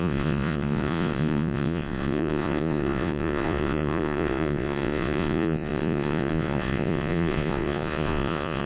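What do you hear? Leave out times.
Passenger carriage of a steam-hauled train rolling along the track: a steady rumble and clatter of its wheels on the rails.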